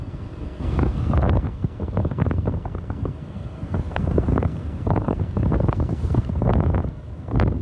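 Wind blasting the microphone on a moving motorcycle: a loud, gusting rumble that surges and dips unevenly.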